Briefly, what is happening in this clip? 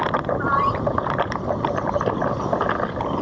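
Wind rushing over a GoPro microphone together with the road noise of a Citibike rolling along a paved path, with frequent small rattles and clicks.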